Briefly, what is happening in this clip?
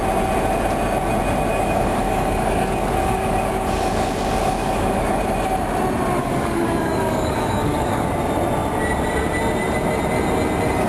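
Class 201 diesel-electric locomotive running with its EMD V12 two-stroke engine, a steady mechanical run with whining tones that sink in pitch and later rise again.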